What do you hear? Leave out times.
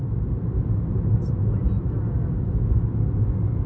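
Steady low rumble of a car driving, heard from inside the cabin: engine and tyre-on-road noise at an even level.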